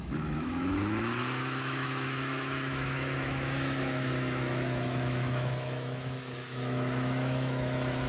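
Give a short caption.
Off-road 4x4's engine revved hard and held at high revs as it pushes through a muddy water pit.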